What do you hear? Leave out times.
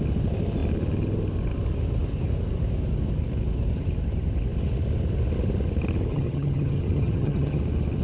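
Motorcycle engines running at low speed as a line of cruiser motorcycles and a Honda PCX scooter ride slowly in procession, a steady low rumble that stays even throughout.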